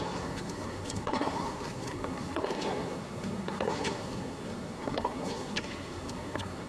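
Tennis ball struck back and forth by rackets in a baseline groundstroke rally: a sharp pop about every 1.3 seconds, six strokes in all, with fainter ticks between them.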